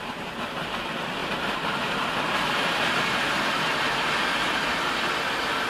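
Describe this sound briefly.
A vehicle going past close by.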